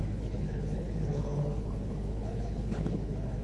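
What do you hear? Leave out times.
Open-air ambience: a steady low rumble with indistinct voices in the background.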